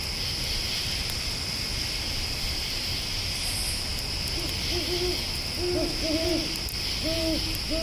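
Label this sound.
owl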